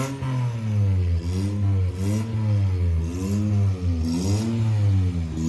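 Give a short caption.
Suzuki Mehran's small three-cylinder petrol engine being revved over and over.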